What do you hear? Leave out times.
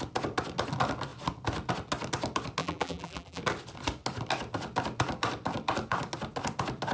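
A deck of tarot cards being shuffled by hand.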